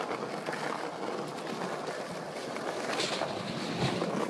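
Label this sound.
skateboard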